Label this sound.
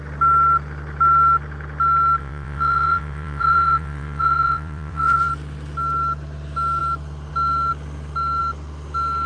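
excavator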